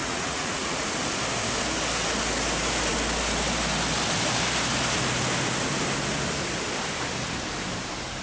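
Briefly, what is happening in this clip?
Floodwater splashing and churning as cars drive through a flooded street.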